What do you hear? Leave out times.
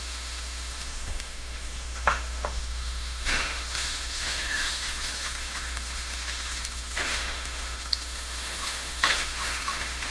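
Sliced onions with curry leaves and mustard seeds sizzling in hot oil in a non-stick wok: a steady hiss, with repeated scrapes and taps of a spatula stirring them.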